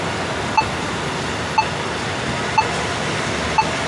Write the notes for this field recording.
Audible crosswalk signal at Lexington Ave, Manhattan.